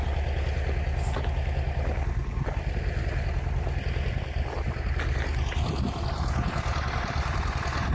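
Farm tractor engine running steadily at low pitch, with rustling footsteps over grass and loose soil in the second half.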